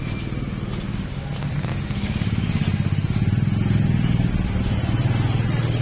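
Engine of a road vehicle running close by in street traffic, a low steady hum with a fast pulse that swells about two and a half to three and a half seconds in and eases off near the end.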